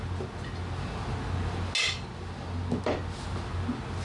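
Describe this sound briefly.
Steel tire lever and metal tools clinking and knocking against an aluminium motorcycle rim while a tire is levered over the rim by hand, in irregular short strikes.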